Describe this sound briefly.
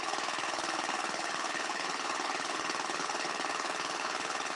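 Wheel Horse garden tractor's single-cylinder engine running steadily while the tractor is driven.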